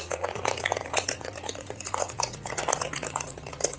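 Ice rattling hard inside a two-piece metal cocktail shaker as it is shaken: a fast, continuous clatter of ice against the tins.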